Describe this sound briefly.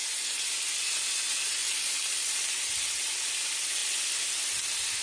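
Marinated chicken breasts sizzling steadily in a ridged grill pan.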